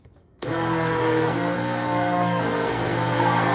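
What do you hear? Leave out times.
A few separate knocks and clicks.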